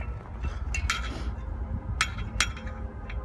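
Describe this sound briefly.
Sharp metallic clinks as a coated steel fence clip is fitted around a mesh panel wire and against a metal fence post.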